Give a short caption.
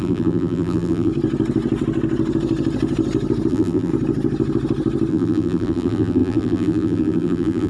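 Motorcycle engine running steadily at low speed over a rough dirt track, a close, continuous low drone.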